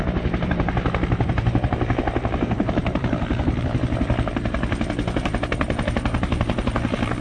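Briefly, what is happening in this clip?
Bell 212 twin-turbine helicopter with a two-bladed main rotor approaching and coming down into a low hover to fill its slung water bucket. The rotor beats steadily, and a high turbine whine grows stronger as it nears.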